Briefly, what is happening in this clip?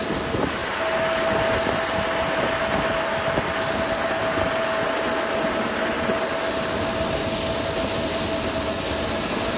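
Heavy diesel road-construction machinery running under load while working gravel: a steady whine over a continuous rattle with many short knocks.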